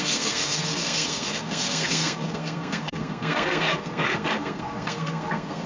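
Paper towel rubbing briskly over the oiled, non-stick surface of a saj griddle, a dry swishing wipe that stops about two seconds in. A few shorter, softer rustles follow near the middle.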